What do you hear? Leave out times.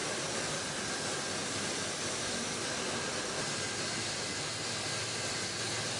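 Large flatbed CO2 laser cutting machine running while cutting acrylic.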